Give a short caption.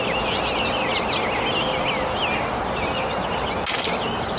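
Outdoor ambience of small songbirds chirping and trilling in overlapping bursts, over a faint steady hum.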